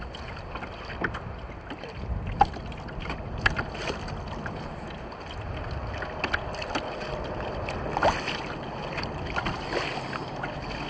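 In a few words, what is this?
kayak water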